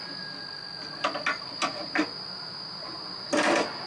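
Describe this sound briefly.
Scattered metallic clicks and knocks from handling a steel 330 conibear trap clamped in a vise while cord is threaded through it.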